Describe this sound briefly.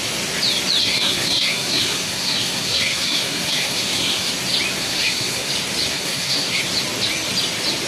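Birds chirping.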